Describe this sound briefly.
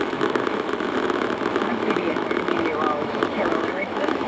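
A news radio broadcast playing in a car: a voice talking, muffled and indistinct, over the hum of the car on the road.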